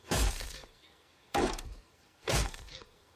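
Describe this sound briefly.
An axe chopping into a tree trunk.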